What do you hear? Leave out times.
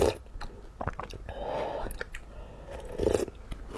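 Close-miked eating of rice noodles in soup: noodles slurped up from a spoon, with chewing and soft bites between the slurps, in irregular runs.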